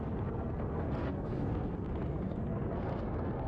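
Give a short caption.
Wind buffeting the microphone of a camera carried down a ski slope.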